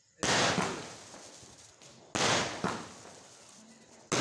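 Aerial fireworks bursting in a steady series: three loud bangs about two seconds apart, each with a fading tail, and a smaller pop just after the second.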